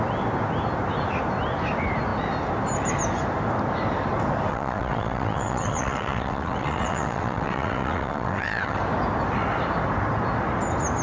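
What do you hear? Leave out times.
Outdoor park ambience: a steady distant hum of wind and town.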